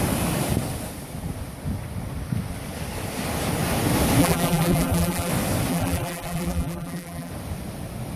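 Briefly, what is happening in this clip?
Atlantic surf breaking on a sandy beach: a continuous wash that swells and ebbs slowly as each wave comes in and runs back. Wind buffets the microphone with a low rumble underneath.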